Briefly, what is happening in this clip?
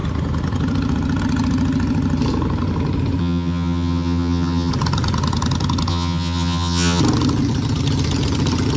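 Motorcycle engine running steadily, its pitch rising and falling slightly a few times.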